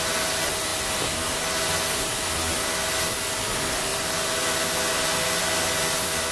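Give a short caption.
Belt grinder running with a steady whine and hiss as a forged steel knife blade is ground against the belt.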